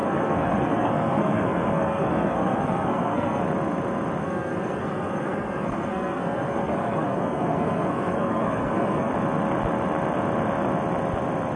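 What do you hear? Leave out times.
Paramotor trike's engine and propeller droning steadily in cruising flight.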